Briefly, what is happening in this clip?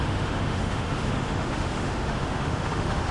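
Road traffic.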